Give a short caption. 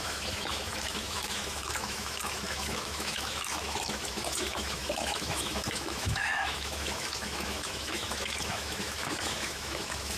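People eating with their hands: close chewing and lip-smacking with many small clicks, over a steady trickle of running water.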